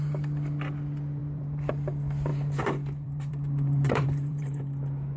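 Plastic tail light housing being handled and pulled off a 2011 Jeep Patriot: scattered clicks and knocks, the loudest about three and a half seconds in, over a steady low hum.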